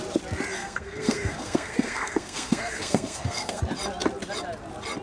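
Fish-market din: voices talking over repeated sharp knocks of chopping, roughly one to two a second at an uneven pace.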